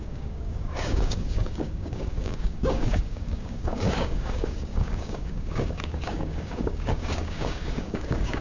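Cloth rustling and scraping as a hand rummages in a fabric bag, a string of irregular soft scuffs with a sharper knock about four and a half seconds in.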